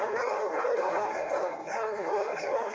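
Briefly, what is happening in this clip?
Dogs barking and yipping in a shelter kennel, overlapping into a steady din without pauses.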